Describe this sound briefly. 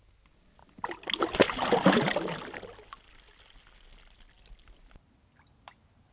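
A released bass splashing into the water.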